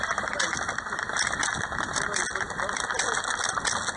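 Footsteps and legs brushing through long dry grass, heard as a run of irregular crackling clicks, with faint voices further off.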